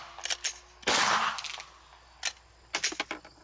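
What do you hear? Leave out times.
Five 9mm pistol shots from a Glock 17 Gen 3, fired slowly and at uneven gaps, each with a short echo, with fainter clicks in between. The pistol is fouled with sand and dirt: the trigger has become hard to pull and the slide has trouble returning to battery.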